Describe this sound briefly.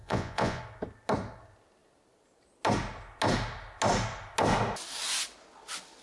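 Hammer driving nails into wood at a roof edge.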